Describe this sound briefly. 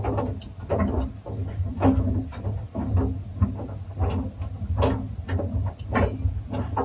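Siemens iQ700 front-loading washing machine drawing water in through the detergent drawer.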